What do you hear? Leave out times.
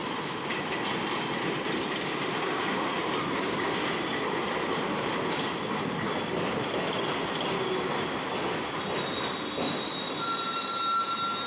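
New York City Subway 6 train of R62A cars pulling into an elevated station: steady rumble with wheels clacking over rail joints.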